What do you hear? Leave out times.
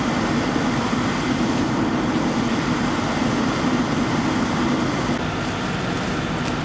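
Ambulance siren wailing in slow rising and falling sweeps, about two cycles.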